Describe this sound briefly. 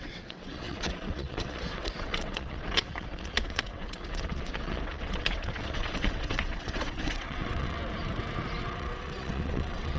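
Bicycle rattling and clicking over rough cobblestone paving.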